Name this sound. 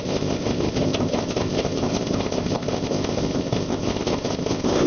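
truck engine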